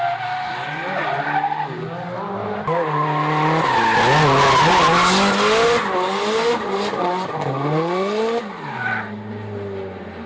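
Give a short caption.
Race cars drifting through a hairpin: the engines rev hard up and down while the tyres squeal and skid.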